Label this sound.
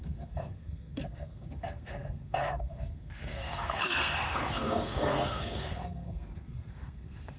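pen on paper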